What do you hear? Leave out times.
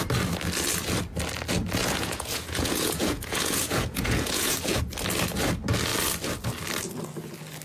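Foam-bead (floam) slime being squeezed, pressed and stretched by hand, giving dense wet crackling and popping.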